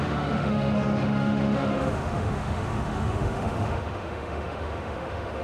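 Cab-over semi tractor's diesel engine running at low speed as the tractor-trailer maneuvers, a steady low hum whose tone shifts about two seconds in.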